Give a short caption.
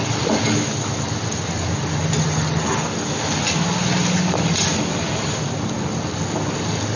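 Steel spatula stirring and scraping boiled cluster beans in an iron kadhai on a high gas flame.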